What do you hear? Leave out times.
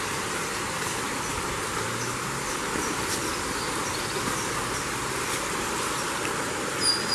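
Steady wash of noise from a muddy river flowing past.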